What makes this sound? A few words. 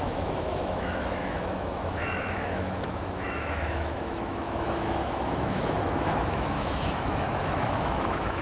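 crow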